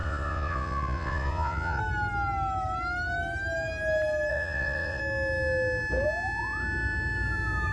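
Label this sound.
siren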